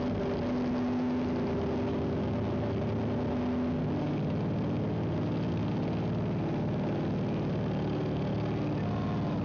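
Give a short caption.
Live noise rock played very loud: heavily distorted electric guitar with drums, a dense, grinding wall of sound with held low notes.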